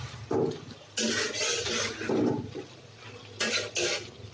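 A metal spatula scraping and clanking against an aluminium karai as pieces of ash gourd are stirred and fried down in spiced oil, in a series of irregular strokes.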